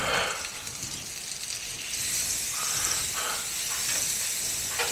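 Butter sizzling as it is spread with a spatula across a hot griddle plate, a steady hiss that comes up about two seconds in, with a few soft scraping and handling sounds.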